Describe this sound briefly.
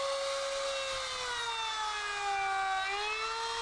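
Small Vevor trim router running at a steady high whine while cutting into an oak board.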